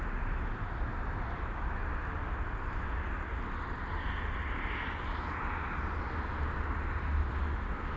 Karow, Buch, Berlin - walking to Karow, crickets, train, Autobahn, soundsystem
night walk from Berlin Buch Moorlinse to Karow, listening to intense cricket sounds, a S-Bahn train, passing the Autobahn bridge, violent traffic noise, then crickets again, later Italian tree crickets with its low-pitched sounds, then 3 youngsters w/ a boom box, hanging out under a bridge in the dark
(Sony PCM D50, Primo EM172)
Germany, 12 August, ~22:00